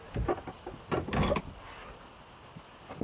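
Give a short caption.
Wooden plank door of a log house being pulled shut and fastened.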